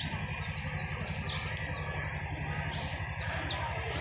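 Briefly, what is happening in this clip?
A brood of baby chicks peeping constantly: many quick, high chirps overlapping without a break.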